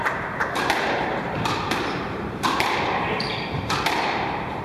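Squash rally: a run of sharp, echoing hits of the ball off the racquets and the front wall, roughly one or two a second. There is a brief high squeak about three and a half seconds in.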